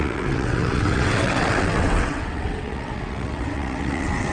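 Street traffic: the steady noise of passing vehicles, with one vehicle swelling up and passing about two seconds in.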